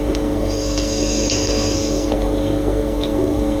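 A draw on a mouth-to-lung vape, an Innokin Jem tank with a 1.6 ohm coil fired at 11 watts: a faint hiss of air pulled through the tank for about a second and a half.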